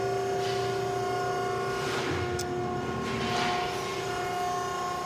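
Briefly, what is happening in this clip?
Guillotine metal shear running, its motorised back gauge being driven in.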